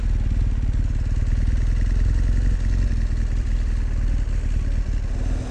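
Motorcycle engine running steadily while the bike is ridden, with a low rumble under a constant rush of wind and road noise on the bike-mounted microphone.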